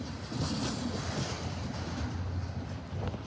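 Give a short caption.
Double-stack intermodal freight train's well cars rolling past: a steady, loud rumble of steel wheels on rail.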